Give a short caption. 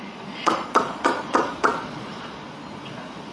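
Kitchen knife chopping on a cutting board.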